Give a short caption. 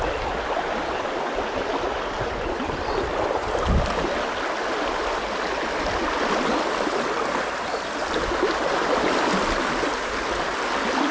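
Steady rushing of the Bóbr river's current over shallow riffles.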